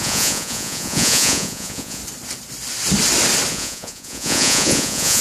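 Plastic wrapping on a rolled foam mattress rustling and crinkling as the mattress is unrolled by hand, in three swishes.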